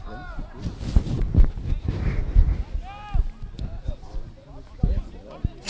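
Men's voices shouting and calling out across a football pitch during play, in short separate calls, with irregular low thuds underneath.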